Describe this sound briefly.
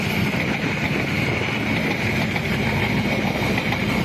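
A diesel-hauled passenger train of stainless-steel coaches passing close by: engine rumble and wheels running on the rails, with a high steady wheel squeal.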